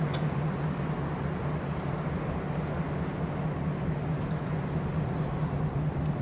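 Diesel freight locomotive running with a steady low engine drone as it moves slowly along the track, with a few faint high clicks over it.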